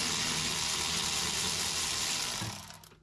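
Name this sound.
power ratchet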